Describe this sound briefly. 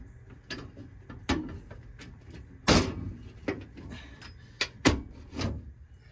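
Sheet-metal access door of a Goodman furnace being worked back onto its cabinet: a string of sharp knocks and bangs of the panel against the cabinet.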